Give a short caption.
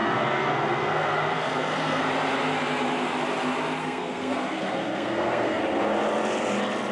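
Dirt-track stock car engines racing, several engines revving and easing off as the cars go through the turns.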